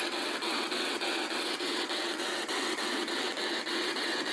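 P-SB7 spirit box radio sweeping through the FM band, heard through an external speaker: steady radio static broken by a faint click at each station step, about three or four a second.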